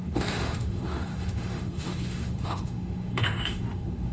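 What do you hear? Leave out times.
Light metallic clinks and scrapes as a steel differential case is shifted on a hydraulic press bed and a large socket is set onto its shaft.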